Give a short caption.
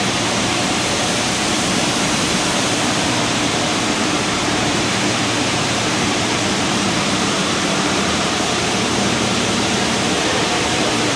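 Steady noise of a running WPC decking profile extrusion line: an even hiss with a low hum and a few steady tones underneath.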